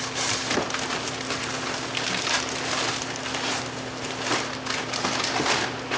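Plastic bag liner rustling and crinkling as it is pushed down into a cardboard box, with irregular sharp crackles and scrapes against the cardboard. A faint steady hum runs underneath.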